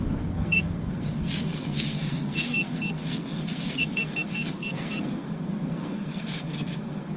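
Orange Garrett Pro-Pointer pinpointer giving short high-pitched beeps, first singly, then in a quick run of about seven a little past the middle, as it closes in on a buried coin; fingers scrape and dig through sand between the beeps.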